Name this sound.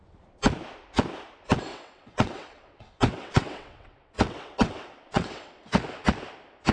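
pistol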